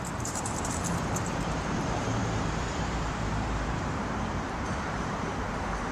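Steady hum of city road traffic, an even wash of noise with no single vehicle standing out.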